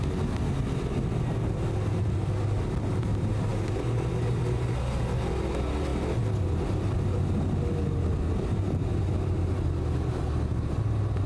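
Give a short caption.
Motorcycle engine running under way, with wind rushing on the microphone.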